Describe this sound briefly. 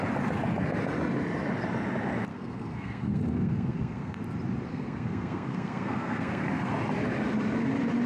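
Santiago Metro Line 1 rubber-tyred trains: one fades into the tunnel.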